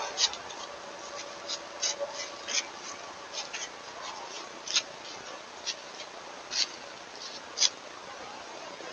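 White-tailed deer hooves crunching through dry, frosty leaf litter: irregular short crackles, one every half second or so, the last about seven and a half seconds in, over a faint steady hiss.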